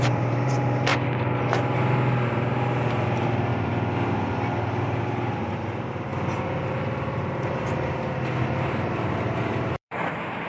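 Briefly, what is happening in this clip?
Truck engine running, heard from inside the cab while driving on a dirt road.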